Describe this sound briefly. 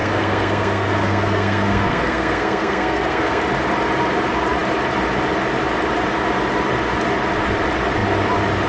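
Two eggs frying gently in a stainless steel pan: a steady soft sizzle.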